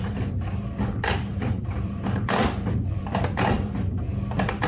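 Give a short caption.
Large inkjet printer pulling in a sheet of brown paper and printing on it: irregular clicks and clunks from the paper feed and print-head carriage.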